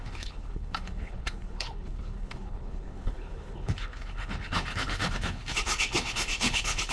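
Side cutters snipping through the plastic centre brace of a dash kit: several sharp snaps of plastic. Then, from about halfway to near the end, quick even scraping as a hand tool trims the cut plastic edge.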